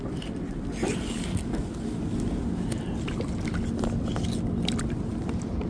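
Scattered small clicks and handling noises as a bluegill is threaded onto a rope stringer and lowered into the water, over a steady low outdoor background.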